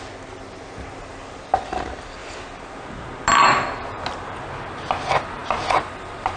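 Kitchen knife chopping McIntosh apples on a wooden cutting board: a few scattered knocks of the blade on the board, one louder chop about halfway through, then a quick run of about five knocks near the end.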